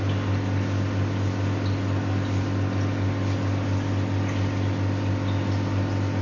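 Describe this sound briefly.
Aquarium pump running with a steady low electrical hum, over the bubbling of the tank's air stones.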